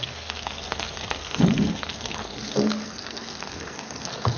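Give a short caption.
Cubes of salo (pork fat) sizzling and crackling in a hot pan over medium heat, the fat beginning to render.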